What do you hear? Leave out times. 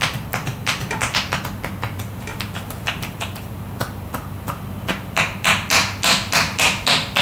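Massage percussion: a therapist's hands striking bare shoulders and back with crisp slapping claps.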